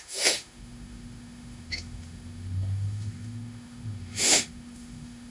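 Two sharp, loud bursts of air through a congested nose, sneeze-like snorts about four seconds apart.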